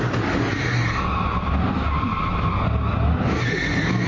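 Drift truck spinning its rear tyres in a burnout: steady tyre squeal over the low drone of the engine under load.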